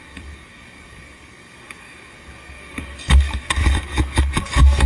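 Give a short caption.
Low rumble with a few scattered knocks.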